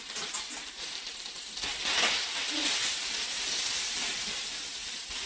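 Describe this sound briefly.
Chicken feet frying in hot oil: a steady sizzle full of crackles and pops, growing louder in stages.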